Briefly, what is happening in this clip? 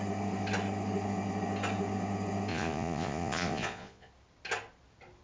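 The electric winding motor of a church turret clock hums steadily.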